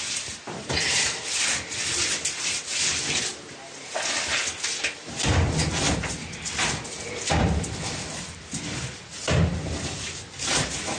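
Wet mud being smeared by hand over a clay stove: soft rubbing and scraping, with three sharp slaps about two seconds apart in the second half.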